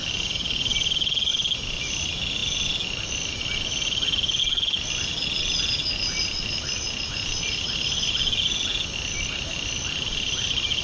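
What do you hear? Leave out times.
Night insects chirping in a high, repeating pattern.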